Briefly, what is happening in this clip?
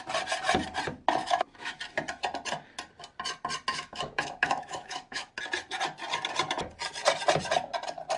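A metal scraper blade pushed in repeated short strokes across a wooden coffee-grinder box, rasping off old finish that stripper has softened and wrinkled.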